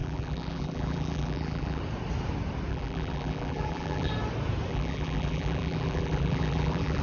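Steady road traffic noise from cars, trucks and motorbikes on a busy multi-lane avenue, a continuous low rumble of engines and tyres. A short beep sounds about three and a half seconds in.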